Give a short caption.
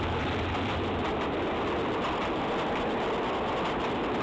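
Passenger train on Thailand's Death Railway passing close alongside the platform.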